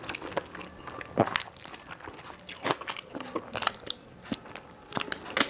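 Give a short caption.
Close-miked ASMR eating: a person chewing mouthfuls of rice pulao and curry eaten by hand, with many short mouth clicks.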